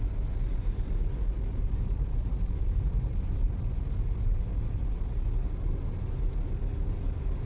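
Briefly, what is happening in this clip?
Car cabin noise while driving at speed on a smooth expressway: a steady low rumble of tyres on the road and the engine.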